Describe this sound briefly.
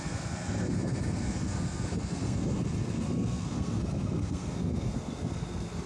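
Road traffic noise: passing vehicles and a steady low hum.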